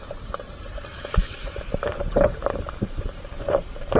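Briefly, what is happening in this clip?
Muffled sea water heard from a camera held underwater over a pebble bottom.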